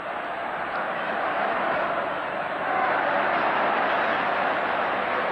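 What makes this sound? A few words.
crowd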